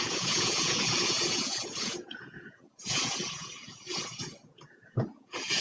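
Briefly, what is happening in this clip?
Air blown hard through a drinking straw onto wet acrylic paint in three long breaths, each a steady hiss.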